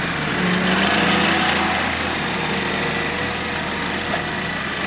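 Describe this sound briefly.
Kioti CK3510 SE compact tractor's three-cylinder diesel engine running, its pitch rising and falling as the tractor drives and works a root grapple loaded with logs.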